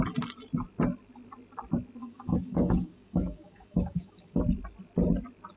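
Marker writing on a whiteboard: a run of short, uneven strokes and taps as words are written out.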